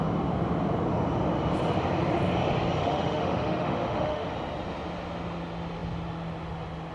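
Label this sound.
jet engine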